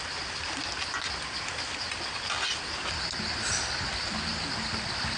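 A steady, high insect drone from the surrounding forest, with a few sharp clicks and cracks as cooked crabs are handled and their shells pulled apart over a steel tray; the sharpest crack comes about halfway through.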